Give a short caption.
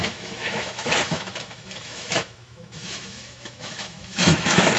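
Rummaging by hand through bedding and pillows: irregular rustling with scattered clicks and knocks.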